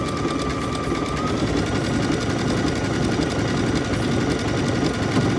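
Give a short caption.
Electric sewing machine sewing an overcast stitch along a fabric edge.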